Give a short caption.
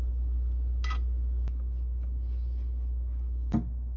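Milk pouring from a carton into a steel frothing pitcher.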